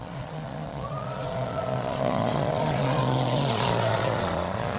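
A car engine revs hard during a burnout, climbing about two seconds in, holding high, then dropping back near the end. Spinning rear tyres squeal and hiss against the pavement as they smoke.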